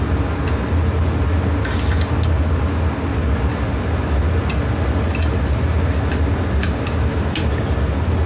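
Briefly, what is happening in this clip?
Small steel wrenches clinking and ticking as a bolt is turned into a Fiat 640 tractor manifold held in a vise. The metal clicks come scattered and irregular over a steady low hum.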